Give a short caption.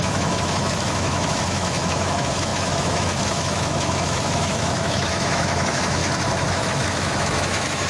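Tractor-driven wheat thresher running steadily while wheat is fed in and threshed: a continuous loud mechanical din of the drum, belts and pulleys, with the steady hum of the tractor engine.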